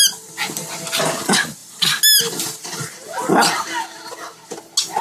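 Two small Yorkshire terriers playing: a sharp, high squeak three times, two to three seconds apart, with rougher scuffling noises between.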